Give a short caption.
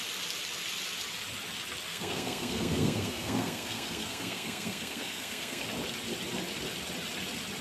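Heavy rain falling steadily on wet paving.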